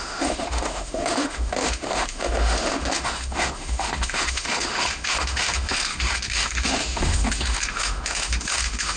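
Makita grease gun attachment handled in the hands: a quick irregular run of small clicks and light metal clinks as its head and barrel are turned and fitted together.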